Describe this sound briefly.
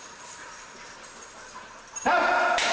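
A sniffer dog barking and whining.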